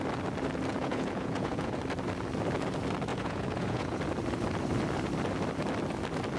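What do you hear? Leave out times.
Rush of wind over the camera microphone on a sport motorcycle cruising at steady speed, with the engine's steady hum faintly underneath.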